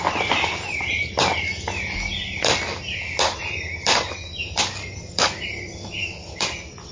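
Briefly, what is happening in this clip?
A stirring stick clacking against the sides of a plastic cup as slime is stirred.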